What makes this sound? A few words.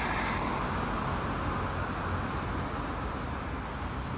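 car tyres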